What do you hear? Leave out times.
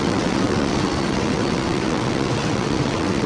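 Eurotunnel shuttle train running through the Channel Tunnel, heard from inside a wagon: a loud, steady rumble and rush with a low hum.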